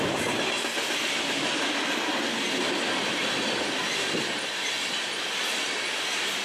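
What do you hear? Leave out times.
Freight train of open-top coal hopper cars rolling past at trackside, a steady clatter of wheels on the rails that swells louder a few times.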